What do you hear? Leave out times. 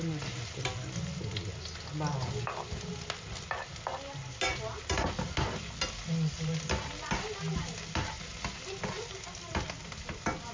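Diced onions sizzling in oil in a nonstick frying pan while a spatula stirs them, tapping and scraping against the pan many times at an irregular pace.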